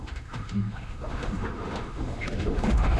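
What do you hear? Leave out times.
Water lapping and slapping against the hull of a drifting boat.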